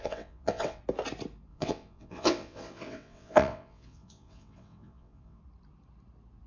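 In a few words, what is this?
clay pot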